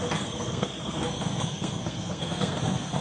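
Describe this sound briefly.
Hand-held butane torch on a gas canister burning with a steady hiss and a high whistle, its flame swept over wet acrylic paint.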